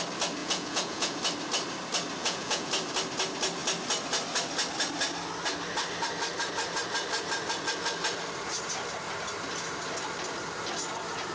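NPK GH15 hydraulic hammer on an excavator pounding bedrock in a fast, even rhythm of sharp blows, about three to four a second, over the steady running of the excavator's diesel engine. The hammering stops about eight seconds in, leaving the engine running alone.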